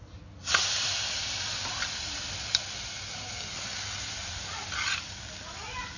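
Chicken stir-fry with lemongrass and hot basil sizzling in hot oil, starting suddenly less than a second in and hissing steadily, with a few sharp clinks of a metal spatula against the pan.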